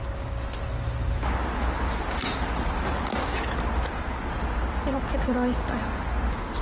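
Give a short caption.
Potting soil being poured into a plastic planter box and spread by a gloved hand.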